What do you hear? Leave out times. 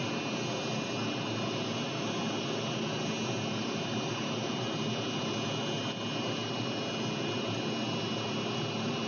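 Steady, loud rushing machine noise running without a break.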